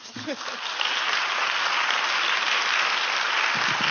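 Audience applauding. The applause starts about a second in, after a brief laugh, and then holds at a steady level.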